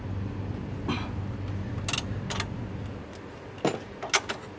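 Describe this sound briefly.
Socket ratchet and metal tools clicking and clinking as the engine-mount nuts are tightened.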